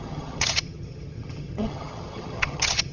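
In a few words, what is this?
camera shutter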